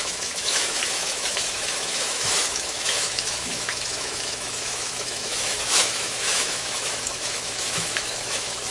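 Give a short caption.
Floured chicken thighs frying in hot oil in a cast-iron skillet: a steady sizzle with crackles and pops.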